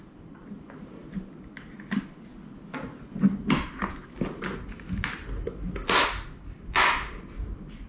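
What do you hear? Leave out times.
Irregular sharp clicks, taps and short crackles of hard plastic helmet parts and plastic packaging being handled and set down on a stone countertop.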